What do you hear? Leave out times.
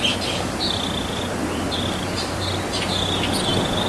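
Small birds chirping and warbling in short, scattered calls, over a faint steady low hum.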